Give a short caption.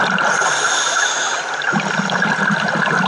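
Scuba regulator breathing underwater.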